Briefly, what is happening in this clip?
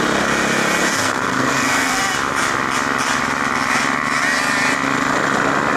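Dirt-bike engine running under way on a rough trail, its pitch rising and falling as the throttle changes, heard from a camera mounted on the bike, with frequent knocks and rattles from the bumpy ground.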